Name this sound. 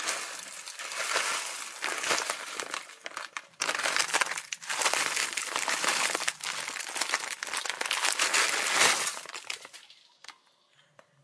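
pouring rice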